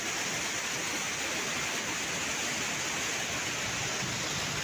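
Steady rushing of the flood-swollen Narmada River as fast, muddy water churns through its rocky gorge below Dhuandhar Falls.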